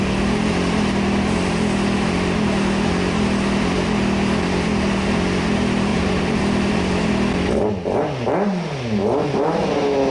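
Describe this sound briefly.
Motorcycle engine fitted with an Akrapovič aftermarket exhaust, idling steadily.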